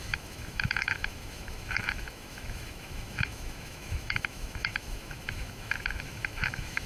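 A horse walking on a leaf-covered trail, heard close up from its head: soft hoof thuds with irregular light, ringing clinks of the bit and bridle hardware, several of them in quick clusters.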